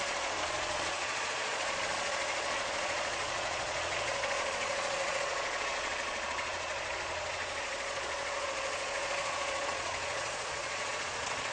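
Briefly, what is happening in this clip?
Mini tractor's engine running steadily as it pulls a trolley loaded with bricks.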